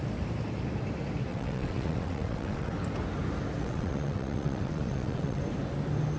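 Street traffic noise: a steady rumble of motor vehicle engines, with one engine's hum standing out briefly near the end.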